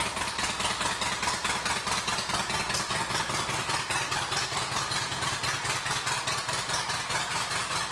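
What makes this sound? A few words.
motorcycle engine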